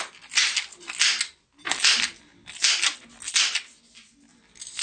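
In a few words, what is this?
pruning shears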